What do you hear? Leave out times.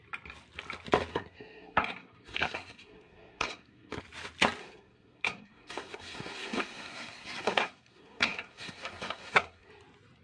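Ice cubes dropped into a glass mug of iced coffee, clinking and knocking against the glass many times, with a stretch of rattling ice.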